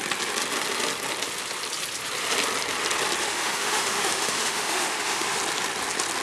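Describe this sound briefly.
Water from a hose spraying upward and falling onto a trampoline mat in a steady, even hiss.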